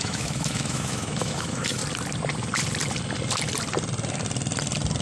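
Footsteps wading through the flooded rice paddy's mud and water: irregular short splashes and squelches over a steady low rumble.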